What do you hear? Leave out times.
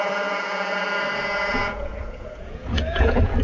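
Underwater sound of a pool during play: bubbles and churning water heard through a submerged camera.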